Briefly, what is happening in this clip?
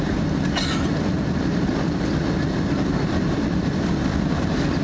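Cabin noise inside a Boeing 767-300 taxiing on the ground: a steady, loud low rumble of the jet engines at taxi power and the airframe rolling over the pavement, heard through the window seat.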